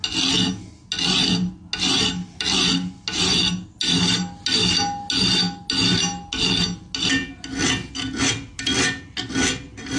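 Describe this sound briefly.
Sandpaper rubbed by hand on the steel jaw of an old pipe wrench.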